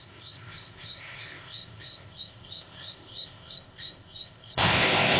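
A bird chirping over and over, faint, about two or three short chirps a second. About four and a half seconds in it cuts off abruptly to a loud, steady hiss.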